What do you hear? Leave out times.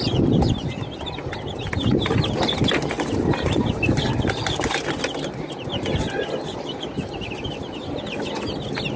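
Young chicks peeping continuously, many high thin chirps overlapping, with a few short rustles and knocks from their movement in a wire-mesh cage.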